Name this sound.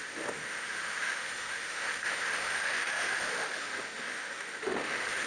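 skis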